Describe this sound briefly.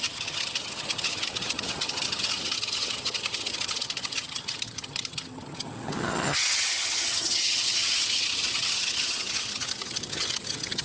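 Soybeans pouring into a stainless steel bowl: a steady rushing hiss that breaks off and starts again a few times. A low steady hum runs under the later part.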